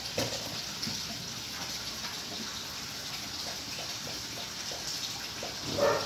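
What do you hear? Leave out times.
Rottweiler gnawing and licking a raw carrot.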